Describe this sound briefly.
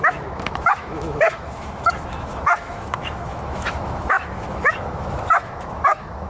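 Six-month-old protection-training puppy barking at the agitating helper in bite work.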